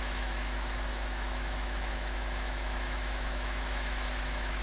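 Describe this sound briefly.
Steady hiss with a low, constant hum: the recording's own background noise, with no distinct sound event.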